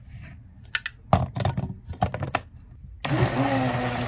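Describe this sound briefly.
A few sharp clicks and knocks of handling.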